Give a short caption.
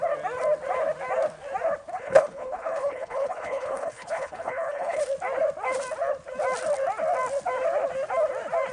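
A pack of rabbit dogs barking and baying without a break, several voices overlapping: the dogs are in full cry on a rabbit's trail.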